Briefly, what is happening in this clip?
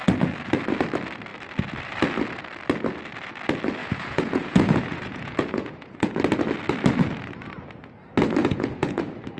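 Fireworks display.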